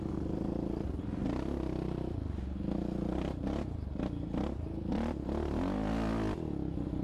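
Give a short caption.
Yamaha Raptor 700R sport quad's single-cylinder four-stroke engine running under way, its pitch rising and falling as the throttle is worked, with rattles and knocks from the quad jolting over ruts.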